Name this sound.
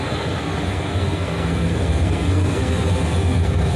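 drone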